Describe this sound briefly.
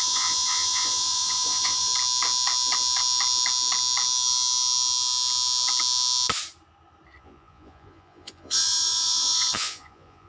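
MT110 10-MOSFET inverter running on test, giving a shrill, high electrical buzz with an even, rapid pulsing.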